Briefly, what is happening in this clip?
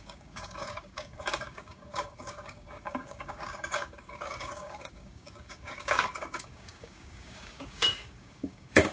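Jacket fabric rubbing and scraping against the microphone.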